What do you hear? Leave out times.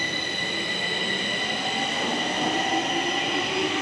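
Stockholm Metro C20 train pulling out of an underground station.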